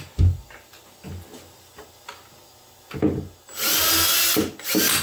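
Power drill spinning a Vix self-centering bit, boring shallow pilot holes dead centre in a drawer's screw holes. The drill runs briefly at the start, with a knock just after; a longer run comes about three and a half seconds in, then a brief one.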